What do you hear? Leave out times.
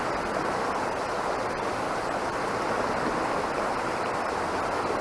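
Steady rush of the Cowlitz River's current flowing past a gravel bar.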